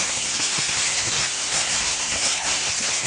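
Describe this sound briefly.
Fireworks burning off: a steady, loud hiss with dense rapid crackling and popping that goes on without a break.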